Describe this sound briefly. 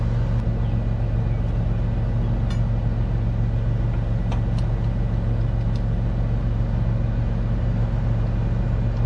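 Tractor diesel engine idling steadily behind a hitched grain drill.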